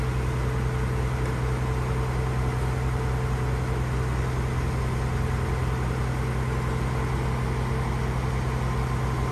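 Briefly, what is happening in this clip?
Heavy diesel engine of earth-moving machinery running steadily at a loud level.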